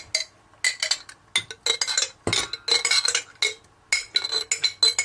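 Metal spoon scraping and clinking inside a glass jar of tomato sauce: a quick, irregular run of sharp, ringing clinks.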